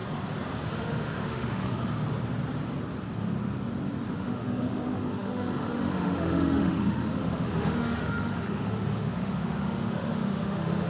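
Steady rumble of road traffic, with the engine hum of passing cars and motorcycles.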